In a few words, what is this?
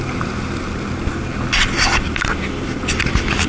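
camera handling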